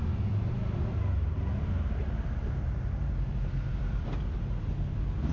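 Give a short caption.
Side-by-side UTV engine running on the trail.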